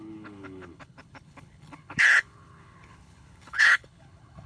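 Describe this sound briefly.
Red junglefowl hen cackling.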